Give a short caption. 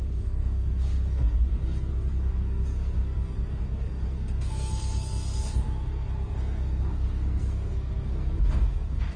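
Autosan Sancity M12LF city bus heard from the driver's cab: the engine pulls and rises in pitch as the bus accelerates.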